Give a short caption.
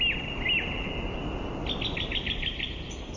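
Birds chirping over a steady outdoor background hiss.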